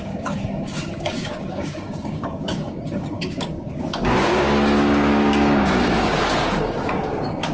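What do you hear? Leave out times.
Concrete pan mixer running steadily, its blades and roller churning sand and cement with a constant rattle of grit and many small clicks.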